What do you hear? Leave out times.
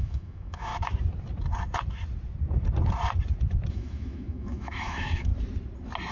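Wooden-handled folding knife slicing and chopping red onion and orange pepper on a wooden chopping board.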